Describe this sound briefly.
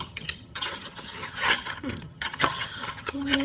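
Toy packaging being handled and torn open by hand, with scattered crackles and rustles of cardboard and wrapper.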